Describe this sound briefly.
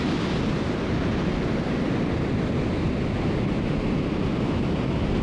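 Surf breaking steadily on a sandy beach, with wind buffeting the microphone.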